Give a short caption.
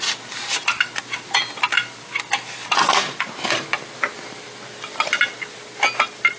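Homemade spring-loaded steel latch and sheet-metal scooter side cover handled by hand: scattered metallic clicks, clinks and scrapes.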